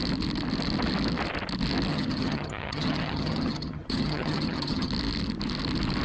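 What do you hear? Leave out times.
Mountain bike rolling fast down a gravel trail: a continuous rumble of tyres over loose stones mixed with wind on the camera microphone, with a few brief dips.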